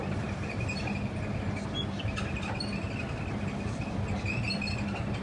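Escalator running steadily, a low machine hum under a wavering high-pitched whine.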